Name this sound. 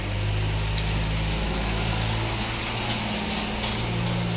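engine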